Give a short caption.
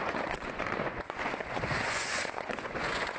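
Many fireworks and firecrackers going off at once: a continuous barrage of overlapping bangs and crackling.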